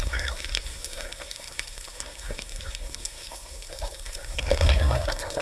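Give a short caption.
Water moving around a camera held underwater by a swimmer.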